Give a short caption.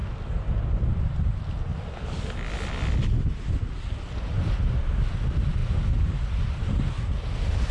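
Wind buffeting the harness-mounted GoPro's microphone during a paraglider flight, a steady rough rush.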